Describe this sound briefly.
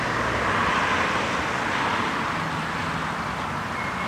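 Harsh, raspy bird calls.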